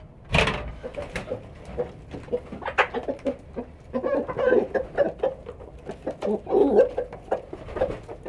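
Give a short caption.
Domestic hens clucking.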